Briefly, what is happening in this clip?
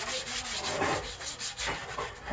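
Sandpaper rubbed by hand over a wooden frame in fast back-and-forth strokes, with a few brief pauses.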